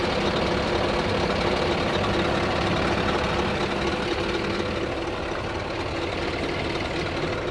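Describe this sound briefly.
Scania R truck's diesel engine idling steadily.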